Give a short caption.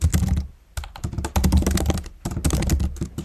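Typing on a computer keyboard.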